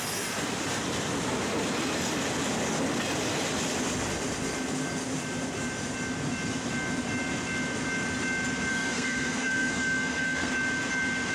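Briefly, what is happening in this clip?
Loaded freight train's flatcars rolling past with steady wheel-and-rail rumble and clatter.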